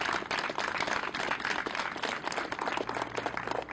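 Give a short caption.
Crowd applauding, many hands clapping steadily.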